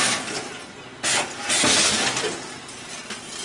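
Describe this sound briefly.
Vertical form-fill-seal snack packing machine running through its cycle.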